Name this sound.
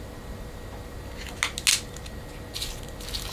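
candy wrapper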